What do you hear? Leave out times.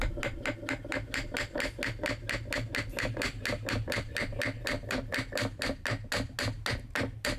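Wood struck on wood: a dark round wooden rod rapidly tapping a timber base to drive the mortise joint home on a post's tenon. A few scattered knocks come first.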